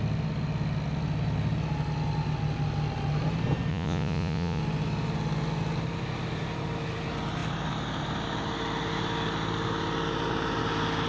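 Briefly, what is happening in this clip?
John Deere 5050D tractor's three-cylinder diesel engine running steadily under load, hauling a heavily loaded trolley through deep sand.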